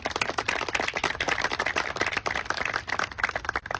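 A small audience applauding: dense, irregular hand clapping that thins out near the end.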